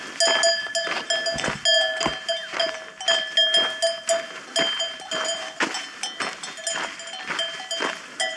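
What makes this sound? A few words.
cowbell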